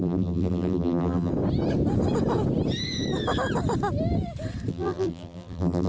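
Wind rumbling on the phone microphone, with a high-pitched child's voice squealing and calling out in falling cries from about one and a half seconds in.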